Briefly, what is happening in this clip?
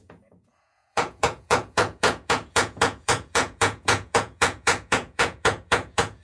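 Hammer riveting the lapped planking of a wooden dory.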